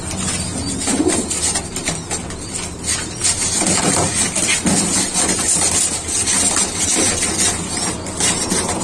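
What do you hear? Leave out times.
Two male pigeons fighting.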